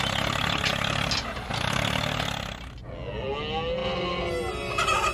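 Steady motor noise with a low rumble for about three seconds, cut off suddenly. Then one long pitched call that rises and falls, and a held droning tone that starts near the end.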